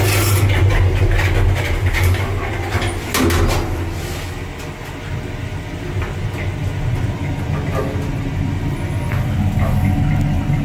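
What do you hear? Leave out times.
2001 Lift Katowice passenger lift shutting its doors and setting off upward.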